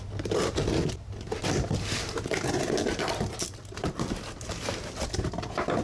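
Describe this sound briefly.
Cardboard shipping box being unpacked: packing tape cut and torn, flaps pulled open and paper packing crinkled, in a run of uneven rustles, rips and knocks.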